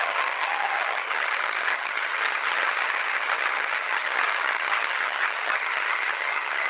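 A large crowd clapping steadily: loud, sustained applause.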